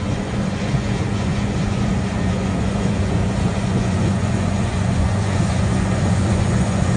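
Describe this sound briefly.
Caterpillar D10 crawler dozer push-loading a Caterpillar 631 wheel tractor scraper: heavy diesel engines running steadily under load, slowly growing louder as the machines draw near.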